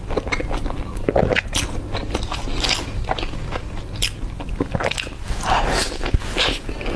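Close-miked biting and chewing of a chocolate-coated Swiss roll cake: many short, crackly crunches from the chocolate shell among soft, wet chewing of the sponge and cream.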